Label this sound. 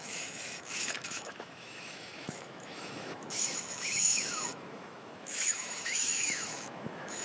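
fishing reel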